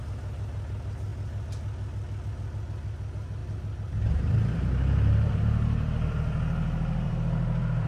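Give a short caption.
John Deere 5300 tractor's diesel engine running steadily.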